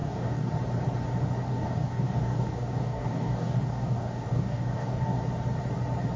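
A steady mechanical hum, like an engine idling, with a faint high whine over it; it does not change.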